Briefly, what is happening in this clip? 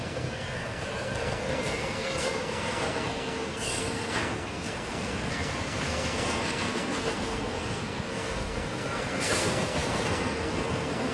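Double-stack intermodal container train rolling past at speed: a steady rumble of well-car wheels on the rails, with a thin wavering wheel squeal and an occasional sharp clank.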